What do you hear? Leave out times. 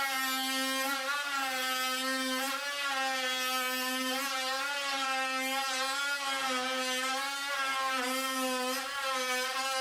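Oscillating multi-tool with a bimetal blade plunge-cutting through sheet vinyl and the quarter-inch underlayment beneath it: a steady high buzz whose pitch dips and wavers slightly as the blade bites into the floor.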